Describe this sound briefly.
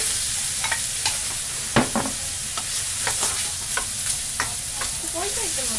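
Pork, onion and mushrooms sizzling in a hot iron wok as a wooden spatula stirs them, scraping and knocking against the pan. The sizzle is a steady hiss, broken by frequent sharp clicks from the spatula.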